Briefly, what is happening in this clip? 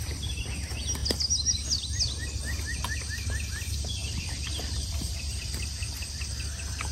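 Summer field ambience.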